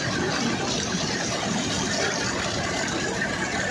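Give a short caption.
Motor-driven steel paddle wheel lifting canal water, its blades churning and splashing water steadily into a concrete channel, with a motor running steadily underneath.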